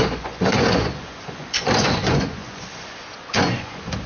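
Welded metal tube canopy frame, built from exercise-machine legs, being pushed along and shifting on its pivots: a series of about five clunks and scrapes a second or so apart. The joints are still stiff and sticky from fresh paint.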